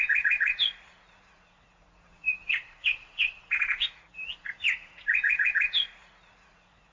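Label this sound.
bird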